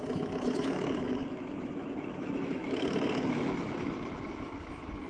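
An engine running steadily, fairly loud, as from a working farm machine.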